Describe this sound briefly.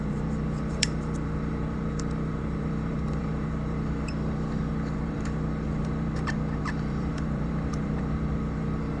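Steady machine hum with several fixed tones, unchanging throughout, and a few faint scattered clicks from small carburetor parts and a screwdriver as the pilot jet is threaded back in.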